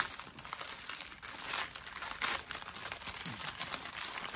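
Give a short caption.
Clear plastic bag of diamond-painting drill packets crinkling as hands handle and open it.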